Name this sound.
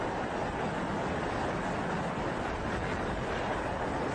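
wind noise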